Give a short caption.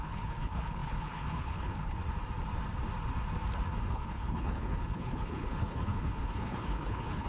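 Wind rushing over a bike-mounted action camera's microphone while riding a road bicycle at speed, with steady road noise. A constant mid-pitched hum runs through it.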